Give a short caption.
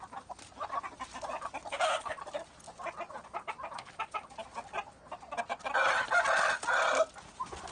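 Chickens clucking and calling steadily in short repeated notes.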